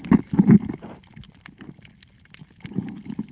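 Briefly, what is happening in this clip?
Underwater sound as heard by a diving camera: muffled water sloshing and rumbling around the housing as the diver moves, with scattered sharp clicks and crackles.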